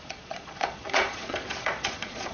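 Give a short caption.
Light, irregular clicks and ticks of a small screwdriver working a screw into a plastic model-helicopter tail case on its tail boom, with the plastic parts knocking as they are lined up.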